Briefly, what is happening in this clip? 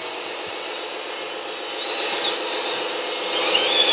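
Whirring and grinding of the small electric motors and gearboxes of radio-controlled model construction machines working.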